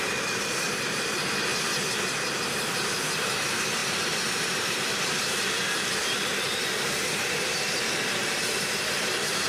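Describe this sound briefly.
Twin T700 turboshaft engines of a Sikorsky Seahawk helicopter running on the ground, a steady loud rush with a high turbine whine that rises slowly in pitch.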